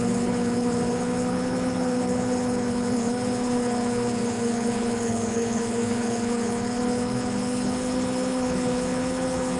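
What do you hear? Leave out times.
DJI Mavic Pro quadcopter's propellers running in a loud, steady whine, heard close up from the camera the drone is carrying.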